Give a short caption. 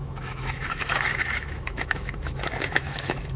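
Small plastic beads and sequins poured from paper packets into a glass dish of clear slime, clicking and pattering in several short bursts, with the paper packets rustling.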